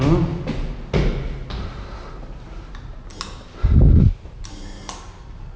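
A man's voice murmuring briefly, then knocks and footstep sounds in a stairwell, with one loud low thump about four seconds in and a short hiss just after.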